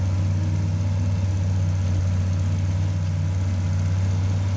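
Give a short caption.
International Farmall 806 tractor's six-cylinder diesel engine running steadily under heavy load while it pulls and drives a forage harvester chopping standing corn. Black smoke pours from its stack, the sign of how hard it is working.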